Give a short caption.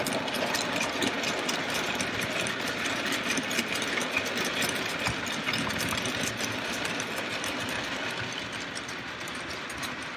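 OO gauge model trains running: the whirr of the locomotives' small electric motors with a fine clatter of wheels over the track.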